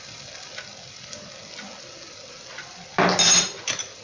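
Rice toasting in oil in an aluminium pressure cooker, sizzling faintly with small ticks. About three seconds in, a loud, scratchy burst of the spoon stirring through the rice in the pot, then a few shorter scrapes.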